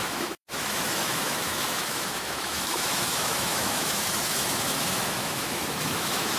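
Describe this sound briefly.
Sea waves breaking and washing over shoreline rocks.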